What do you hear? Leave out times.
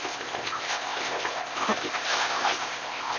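Gentle lake water lapping and trickling.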